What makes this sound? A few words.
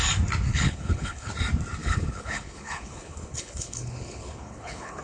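dog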